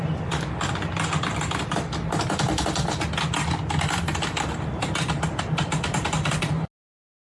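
Fast typing on a desktop gaming keyboard: a rapid run of key clacks starting about half a second in, over a steady low hum, cutting off abruptly near the end.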